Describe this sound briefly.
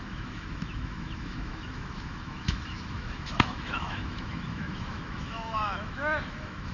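Distant shouts and calls of players sparring on open ground, over a low steady rumble, with a few sharp knocks.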